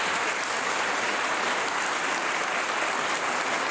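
A large congregation applauding, steady dense clapping throughout.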